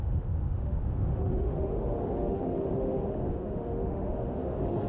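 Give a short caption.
Road traffic on a bridge: a steady rumble of passing cars.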